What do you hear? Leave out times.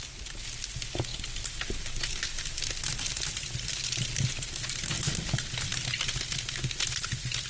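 Wood fire crackling in a fireplace: frequent irregular snaps and pops over a soft steady hiss and a low rumble.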